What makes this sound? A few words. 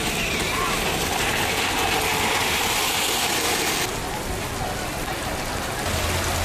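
steam press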